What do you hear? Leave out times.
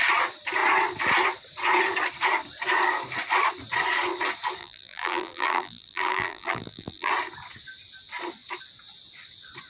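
Hand-milking a cow.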